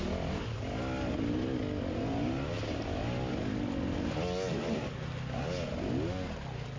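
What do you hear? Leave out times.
Two-stroke enduro motorcycle engine revving up and down repeatedly.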